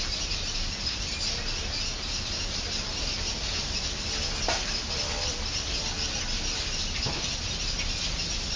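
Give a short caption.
Many birds calling at once in the trees, a continuous high-pitched din of overlapping calls, over a steady low rumble.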